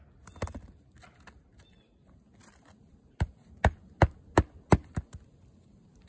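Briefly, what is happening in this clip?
Claw hammer striking on an asphalt shingle roof.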